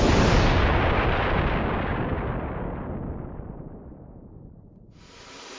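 A single explosion-like boom that hits suddenly just after the start and rumbles away over about five seconds. A steady rushing background noise comes in near the end.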